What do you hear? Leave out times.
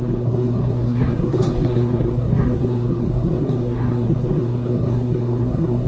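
Steady low background hum, with a few faint, soft ticks scattered over it.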